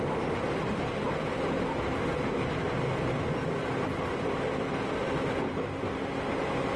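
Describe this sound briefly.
Izukyu 8000 series electric train running on the line: steady running noise with a held hum and occasional rail-joint clacks.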